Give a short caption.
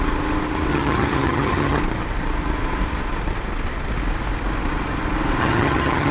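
Single-cylinder Royal Enfield Himalayan motorcycle engine running steadily at street speed, heard from the rider's seat with wind rush on the microphone.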